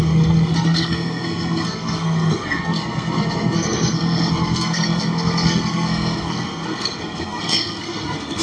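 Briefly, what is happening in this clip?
Interior of a New Flyer XN40 natural-gas bus under way.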